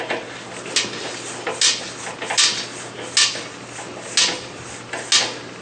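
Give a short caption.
Screwdriver tightening a worm-gear hose clamp on a rubber air hose.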